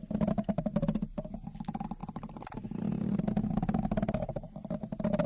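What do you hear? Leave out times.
A small handheld makeup tool brushed and scratched rapidly against a microphone grille, giving a loud, dense, fast scratching with a buzzing low rumble.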